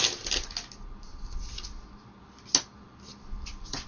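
Foil booster-pack wrapper crinkling for about a second as the trading cards are pulled out, then cards being flipped through by hand, with a few sharp clicks as they snap against each other.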